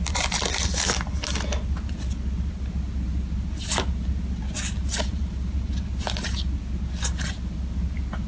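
Trading cards handled and slid off one another in the hands, giving a scatter of short paper rustles and flicks over a steady low hum.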